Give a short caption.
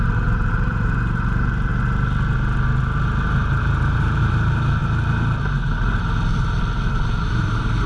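Motorcycle engine running at road speed, its pitch rising and falling as it is ridden through curves.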